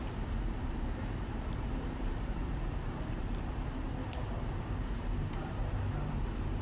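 Mackerel fillet sizzling on a wire mesh grill over charcoal: a steady hiss with scattered small pops and one sharper crack about four and a half seconds in, over a low steady hum.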